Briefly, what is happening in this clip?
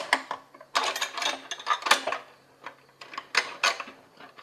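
Metal ceiling-mount brackets of a King Electric Smartwave infrared heater clicking and rattling as the heater is worked into them and the loose brackets pivot on their notched plates: a run of irregular sharp clicks and clacks in clusters.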